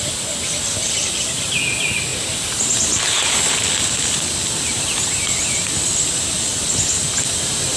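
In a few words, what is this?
outdoor ambience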